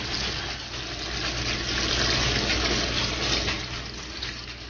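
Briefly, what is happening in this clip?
Vinegar poured from a bottle onto beef and vegetables in a frying pan: a soft, faint pouring and trickling of liquid over a low steady hum.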